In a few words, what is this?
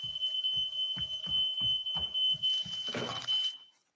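smoke alarm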